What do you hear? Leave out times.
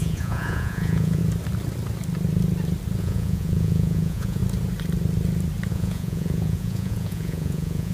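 Mother cat purring steadily as she nurses her two-day-old kittens.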